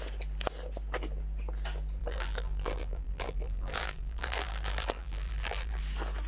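Close-miked eating: biting and chewing with irregular crunches and wet crackles, over a steady low electrical hum.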